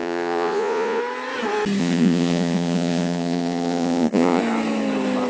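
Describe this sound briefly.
Racing motorcycles at speed, engines rising in pitch in steps as they change up through the gears and falling as they pass and brake. It comes as a series of short clips with abrupt cuts between them.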